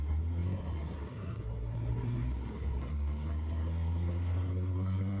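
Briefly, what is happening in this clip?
Lorry's diesel engine running on the road, heard from inside the cab, a steady low drone that shifts in pitch a few times.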